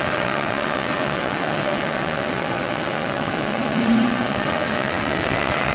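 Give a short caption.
Jet airliner engines at taxi idle on the ramp: a steady roar with a layered whine of several tones.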